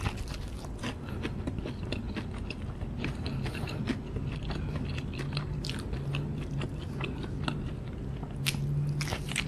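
Close-up eating of crispy KFC fried chicken: bites and chewing crunch through the breaded crust in many small crackly crunches, with two louder crunches near the end. The sound cuts off abruptly just before the end.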